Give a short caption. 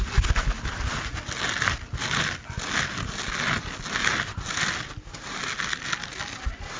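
A dry, three-layered foam sponge squeezed and pressed over and over between the fingers, making a continuous run of short, dry, scrunching sounds.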